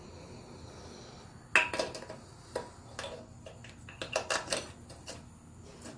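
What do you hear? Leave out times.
Metal clicks and clinks of a solid rocker shaft assembly being worked into place by hand on an air-cooled Volkswagen Beetle cylinder head, its rocker arms lined up over the valve tips.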